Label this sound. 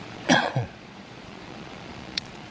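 cough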